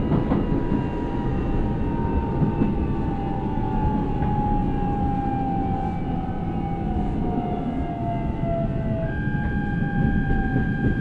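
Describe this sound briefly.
Interior running sound of a JR East E129 series EMU braking, its Toyo Denki IGBT-VVVF inverter and MT75 traction motors whining in a slowly falling pitch over the rumble of the wheels. This is rail that has not been ground, so there is no grinding roar.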